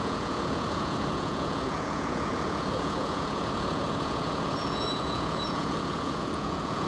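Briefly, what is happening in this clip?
City street traffic: a steady rumble of trucks, buses and cars going by.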